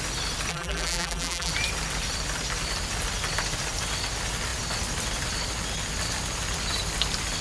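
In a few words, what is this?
background noise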